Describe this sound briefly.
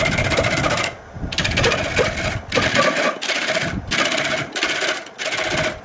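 A turning tool cutting into a large wooden blank spinning on a wood lathe.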